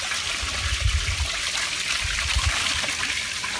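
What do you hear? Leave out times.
Milk being dumped from a dairy bulk tank, pouring steadily into a slurry pit.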